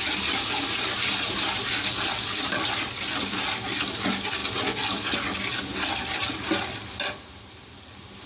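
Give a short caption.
Ginger and garlic paste frying in hot oil in a large aluminium pot, sizzling while a steel ladle stirs and scrapes against the pot.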